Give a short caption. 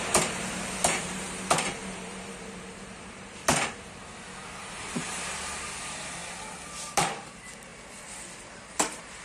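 Cleaver chopping through a tuna on a wooden log block.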